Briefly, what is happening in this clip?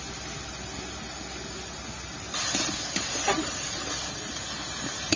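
Garlic, bay leaves and turmeric frying in hot oil in an iron karahi, a steady sizzle.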